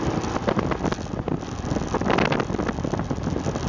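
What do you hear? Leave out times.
Aprilia Pegaso 650 Strada motorcycle under way, its single-cylinder engine running with wind noise buffeting the microphone.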